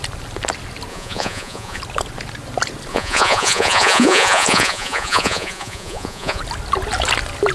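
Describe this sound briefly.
Water splashing and sloshing in the shallows as a large fish thrashes and is grabbed by hand.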